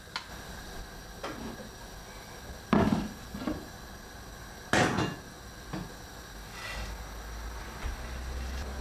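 Clatter of a metal frying pan full of fried peanuts being lifted off a gas hob and handled over a blender jug: a few sharp knocks, the loudest about two and a half and four and a half seconds in. A low hum comes in near the end.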